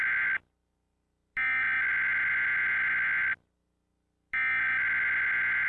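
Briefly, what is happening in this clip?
Emergency Alert System SAME data tones for a Required Weekly Test.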